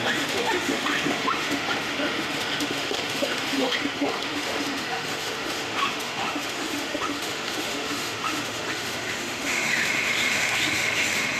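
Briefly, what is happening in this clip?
Small electric oil expeller running as it presses dried coconut (copra).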